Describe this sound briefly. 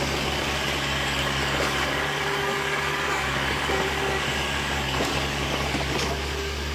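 A heavy machine's diesel engine running steadily under broad mechanical noise.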